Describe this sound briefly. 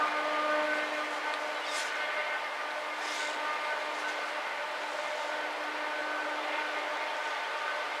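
Diesel locomotives of a Pacific National steel train working hard up a steep grade, a steady engine drone with an even hum.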